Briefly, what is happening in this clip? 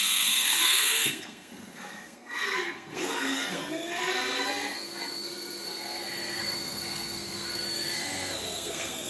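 Haas Mini Mill 2 CNC vertical machining center running.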